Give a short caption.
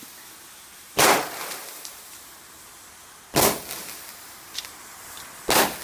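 Standard Fireworks 'Base Jump' fountain mine.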